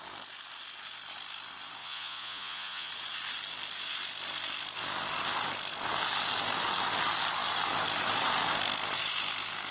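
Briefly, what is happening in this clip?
High-pressure water jet blasting stone quay edging: a loud, steady hiss over the low, even hum of the washer's pump engine.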